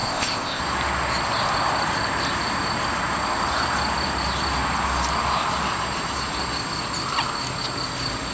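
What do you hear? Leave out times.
Outdoor ambience.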